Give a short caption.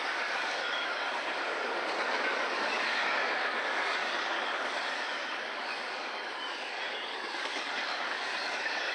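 Double-stack intermodal well cars of a freight train rolling past close by: a steady, loud run of steel wheels on rail that swells and eases a little, with faint high wheel squeal running through it.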